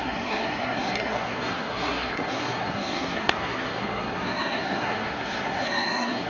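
Bombardier electric commuter train running, heard from inside the passenger car: a steady rumble of wheels on rail with high wheel squeals coming and going. A sharp click sounds about three seconds in.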